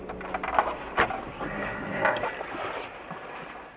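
Low, steady hum of a stationary car's idling engine heard inside the cabin through a dashcam, with a sharp click about a second in and a few fainter ticks.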